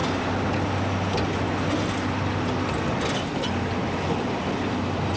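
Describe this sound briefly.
Narrow-gauge diesel locomotive of a peat bog railway running steadily: a low engine drone and hum with light clicks from the wagons and track.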